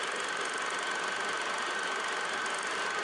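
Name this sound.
sound effect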